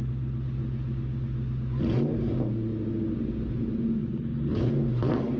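A cold 1999-2004 Mustang GT's 4.6-litre V8 through a DNA Motoring cat-back exhaust with an off-road H-pipe: steady idle, then two quick revs, about two and four and a half seconds in, each rising and dropping straight back to idle.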